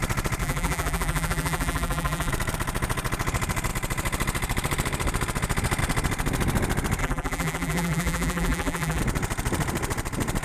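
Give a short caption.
Small inboard engine of a wooden river boat running steadily under way, a fast, even knocking rattle.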